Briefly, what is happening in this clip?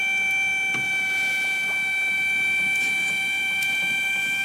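Electric motor of a power-reclining theater seat whining steadily as the seat reclines and the footrest rises.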